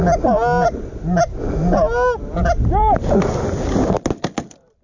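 Canada geese honking rapidly, then a quick volley of shotgun blasts just after four seconds in, several shots in about half a second.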